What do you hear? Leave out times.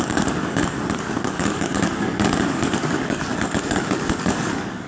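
Aerial fireworks display.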